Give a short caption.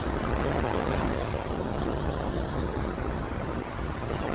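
Lake waves breaking and washing up a sandy beach.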